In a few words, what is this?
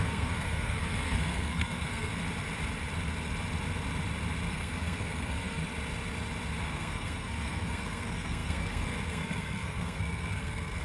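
motorcycle engine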